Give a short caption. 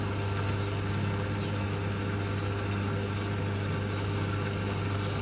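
Miele W1 WMF121WCS front-loading washing machine's drum motor running with a steady hum, turning the wet load during the short spin of the first rinse.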